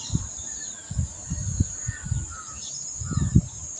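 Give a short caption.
Outdoor pond ambience: wind buffeting the microphone in irregular low gusts, with faint scattered chirps of small birds and a steady high-pitched tone in the background.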